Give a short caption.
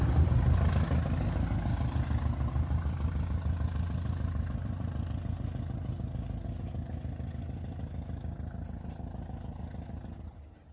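'Thumper' diesel-electric multiple unit departing: its English Electric 4SRKT diesel engine gives a deep, rhythmic thumping, with a whine that rises in pitch as the train gathers speed.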